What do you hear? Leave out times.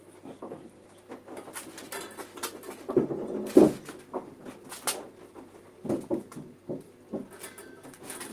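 Irregular handling noise: paper rustling and crinkling as a large stencil sheet is moved and peeled back, with scattered knocks and clatter of a steel saw blade against a steel worktable.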